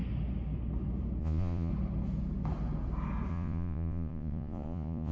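Feet landing on a plyometric box during box jumps: two heavy thuds, about one and a half seconds in and again near the end, over a steady low hum.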